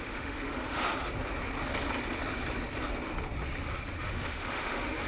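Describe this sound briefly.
Wind buffeting a chin-mounted action camera while a Specialized Turbo Levo SL electric mountain bike rides a dry dirt trail at speed, its tyres rumbling over the ground. Frequent small knocks and rattles come from the bike over bumps, with a faint steady hum underneath.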